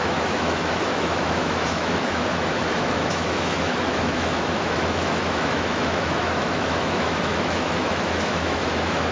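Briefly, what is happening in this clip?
Steady, loud roar of a lignite power plant's running machinery and ventilation, with a low electrical hum beneath it and no change in level.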